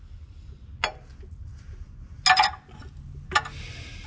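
Steel hand tools clinking as a wrench and cheater bar are handled on an O2-sensor socket: a few light metallic clinks and ticks about a second apart, with a brief soft hiss near the end.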